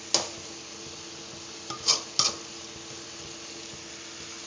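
A metal ladle knocking against a metal cooking pan (kadai): three short clinks, one near the start and two close together about two seconds in. A steady low hum runs underneath.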